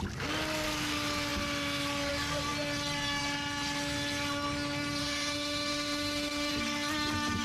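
Force1 Velocity RC boat's electric motor whining at a steady pitch, cutting out for about half a second near the start, then running on evenly at speed.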